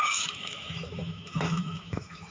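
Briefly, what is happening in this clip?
A steel slotted ladle stirring freshly added ground masala paste into boiling sambar in a metal pan, with scattered scrapes and clinks of metal on metal.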